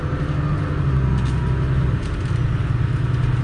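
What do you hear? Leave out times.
Mercedes-Benz OM926LA inline-six diesel and ZF 6HP502 automatic gearbox of a Conecto LF city bus, heard from inside the bus.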